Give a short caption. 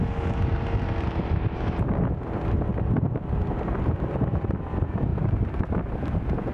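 Rinker 242 Captiva bowrider running at speed: heavy wind buffeting the microphone over the steady drone of its engine and the rush of its wake.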